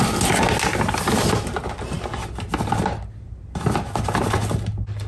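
Crinkling and rustling of a stiff paper bag of cocoa powder as a measuring spoon digs into it to scoop a tablespoon, in two stretches with a short pause between.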